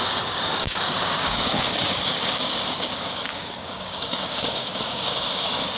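Funke Reisblüte F2 ground fountain burning with a steady hiss of sparks, with one sharp crack about half a second in. The hiss slowly fades over the last few seconds as the fountain burns down.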